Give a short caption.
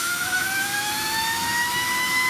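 Homemade model turbojet starting up: blasts of compressed air spin it.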